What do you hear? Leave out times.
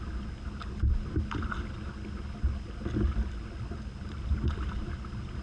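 Kayak paddling: the double-bladed paddle dipping and stirring the water stroke after stroke, with a few dull knocks.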